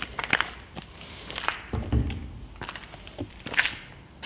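Scattered light taps and clicks, with a dull thump about two seconds in and a brief scraping rustle near the end: a person moving about and handling an applicator and gear at the car.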